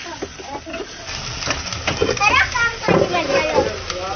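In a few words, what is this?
chicken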